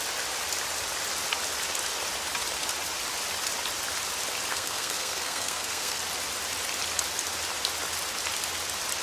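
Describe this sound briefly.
Heavy rain falling steadily on trees and leaves: an even hiss with scattered sharper drop hits.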